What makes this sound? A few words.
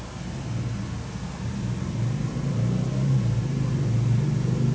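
rumble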